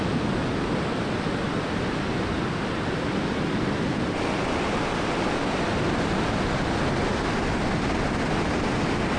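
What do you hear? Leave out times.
Heavy ocean surf from a hurricane swell, breaking and washing as a steady rush of noise with some wind on the microphone. The sound shifts abruptly a few times, where clips are cut together.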